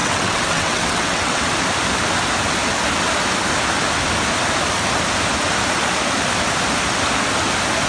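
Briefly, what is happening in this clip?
Steady rush of a shallow, rocky mountain stream flowing over stones.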